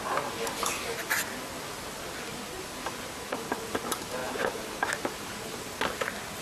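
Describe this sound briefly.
Handling noise.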